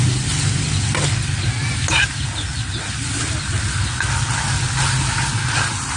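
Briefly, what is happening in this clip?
Eggs frying in a non-stick pan: a steady sizzle that slowly dies down. A metal spatula taps and scrapes against the pan about a dozen times as the eggs are cut and turned.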